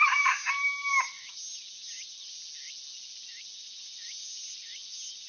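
A rooster crows for about a second and a half, then a steady high hiss with a small bird's short chirp repeating about every two-thirds of a second, like a morning farmyard ambience.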